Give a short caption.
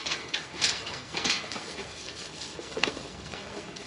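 Goats eating feed pellets from metal fence-line feeders: many irregular crunches and clicks as their muzzles work through the pellets and knock against the trough.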